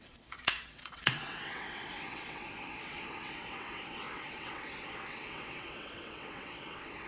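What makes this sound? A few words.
butane torch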